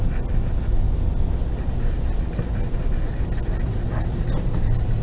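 Nozzle of a white school-glue squeeze bottle scraping lightly along construction paper as a line of glue is laid down, making faint, scattered scratching sounds over a steady low hum.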